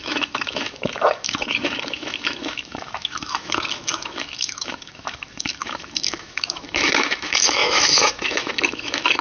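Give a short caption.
Close-miked eating sounds: biting and chewing pineapple and sauce-drenched seafood boil.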